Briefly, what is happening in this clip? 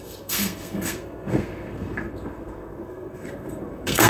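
Irregular clanks and knocks of steel automatic-transmission parts, clutch drums among them, being handled and set down on a metal workbench. Some strikes ring briefly, over a faint steady hum.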